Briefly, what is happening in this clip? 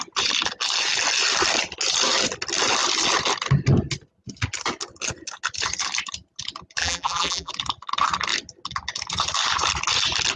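Shiny trading-card pack wrappers crinkling and crackling as packs are torn open and pulled apart by hand, in irregular spurts with short pauses.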